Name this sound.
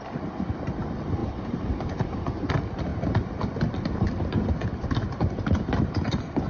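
horse hooves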